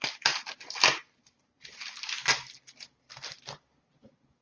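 Trading card pack wrapper crinkling and a stack of hockey cards being handled, in three short bursts of rustling, the loudest about a second in.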